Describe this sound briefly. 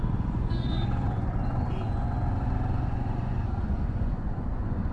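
Bajaj Avenger 220's single-cylinder engine running steadily while riding in traffic, heard from on board with road noise.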